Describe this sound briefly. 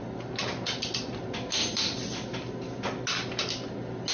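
Socket ratchet wrench clicking in short quick bursts as it is swung back and forth on cylinder-head bolts, checking that each is tight.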